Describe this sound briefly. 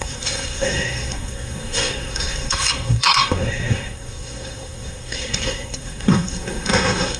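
Metal tools and parts clinking and knocking while a truck wheel hub is being worked on.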